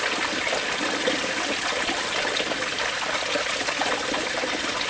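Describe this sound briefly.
Steady sound of running water, a stream or trickle flowing without a break.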